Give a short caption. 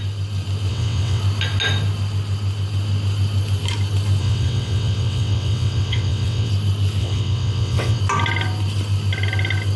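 Glass bowl and wooden spoon knocking and clinking against a stainless steel cooking pot as chopped onion, garlic and ginger are tipped in and stirred. The sharp knocks come one at a time.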